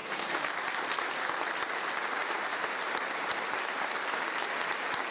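Audience applause, breaking out just as the choir's last chord ends and holding steady.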